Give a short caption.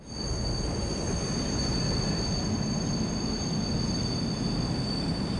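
Steam train braking into a station.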